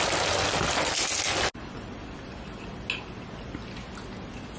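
Fish thokku gravy bubbling and sizzling in a frying pan, with a few sharp clicks. The sound cuts off abruptly under two seconds in, leaving quiet room tone with one light tap.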